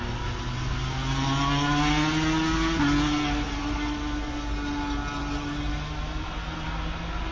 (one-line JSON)
{"title": "Lillingstone Dayrell with Luffield Abbey, UK - british motorcycle grand prix 2016 ... moto grand prix ...", "date": "2016-09-03 13:30:00", "description": "moto grand prix free practice ... Vale ... Silverstone ... open lavalier mics clipped to clothes pegs fastened to sandwich box on collapsible chair ... umbrella keeping the rain off ... very wet ... associated sounds ... rain on umbrella ...", "latitude": "52.07", "longitude": "-1.02", "timezone": "Europe/London"}